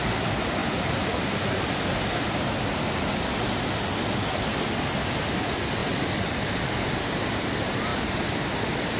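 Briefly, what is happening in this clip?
Water pouring over Düden Waterfall, a steady, unbroken rush.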